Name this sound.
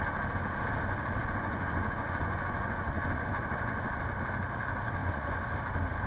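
ATV engine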